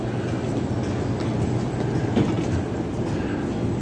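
Shopping cart wheels rolling across a tiled store floor: a steady low rumble.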